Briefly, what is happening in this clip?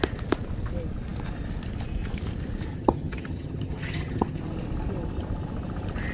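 Distant voices of people outdoors over a steady low rumble.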